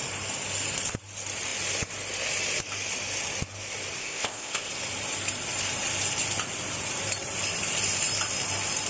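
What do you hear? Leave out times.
Automatic vial oral liquid filling and capping machine running: a steady motor hum under a continuous even hiss.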